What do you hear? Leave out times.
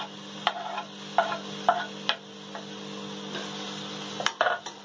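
A steel spatula stirs chopped onion, tomato and green chilli in a dry kadhai on a gas flame, dry-sautéing without oil. The spatula clicks and scrapes against the pan many times, over a steady low hum.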